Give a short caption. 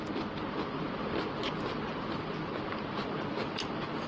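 Close-miked eating by hand: fingers working rice on a plate and chewing mouth sounds, over a steady hiss.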